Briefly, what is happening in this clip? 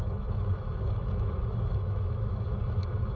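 Wind buffeting the microphone of a handlebar-mounted GoPro on a moving road bike.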